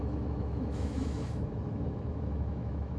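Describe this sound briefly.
Caterpillar C13 ACERT inline-six diesel of a NABI 40-SFW transit bus running steadily, heard from inside the bus.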